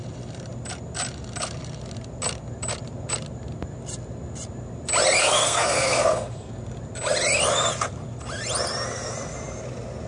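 Dromida RC buggy with a brushless motor kit: a string of short throttle blips, then two loud bursts of hard acceleration with a rising motor whine as it passes close, and a third rising whine that fades as the buggy runs off.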